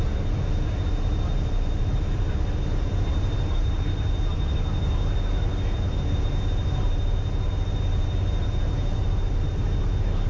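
Passenger hovercraft under way: its engines and propellers give a loud, steady low drone with a thin, steady high whine above it.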